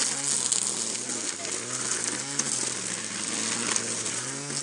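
Small petrol engine running, its speed stepping up and down every second or two over a steady hiss, as in yard-clearing tools such as a string trimmer.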